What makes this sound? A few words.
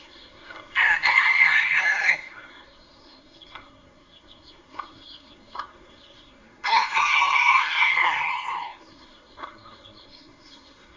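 rooster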